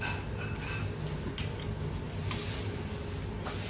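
Eating sounds: metal chopsticks clicking a few times against an aluminium ramyeon pot, with soft slurping and chewing of noodles, over a steady low hum.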